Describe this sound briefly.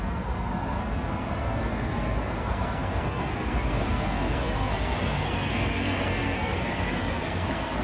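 Road traffic on a multi-lane city street: a steady wash of engine and tyre noise, with cars passing one after another.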